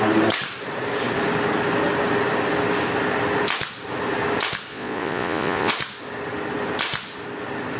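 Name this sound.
nail gun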